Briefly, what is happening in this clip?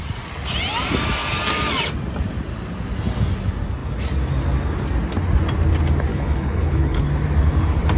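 A cordless drill-driver whirs in two short bursts with a steady whine.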